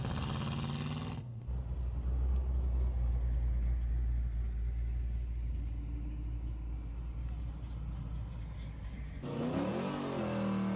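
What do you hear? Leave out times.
Classic American cars driving off one after another.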